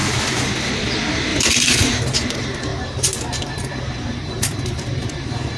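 Fried papri crisps crackling and clicking under fingers as they are arranged on top of chickpea chaat: a short cluster of crackles a little over a second in, then a few single clicks.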